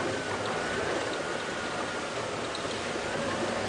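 Open safari vehicle driving slowly along a dirt track: steady engine hum with tyre and wind noise.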